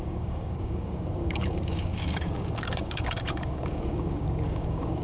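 A quick run of plastic clicks and rattles from about one and a half to three and a half seconds in, as the Rocket Fishing Rod's toy reel is cranked to bring a small bait fish up onto the bank, over a steady low rumble.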